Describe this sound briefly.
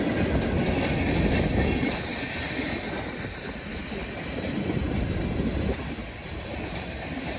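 Freight cars of a BNSF manifest train rolling past close by.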